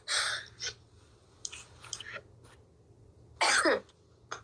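A woman coughing: a sharp cough at the start followed by a rougher one, then another loud cough about three and a half seconds in.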